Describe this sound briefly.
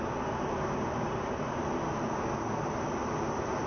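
Steady roar of an F-16's single turbofan engine and rushing airflow, heard from inside the cockpit during display flight. A high whine sits on top.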